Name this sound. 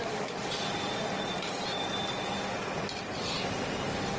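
frying food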